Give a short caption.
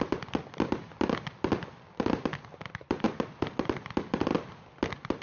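Professional display fireworks.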